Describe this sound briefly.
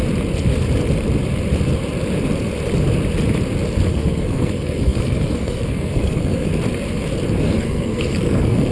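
Steady low rush of wind on a GoPro's microphone as a bicycle rolls fast along an asphalt road, with tyre noise mixed in. One brief click comes late on.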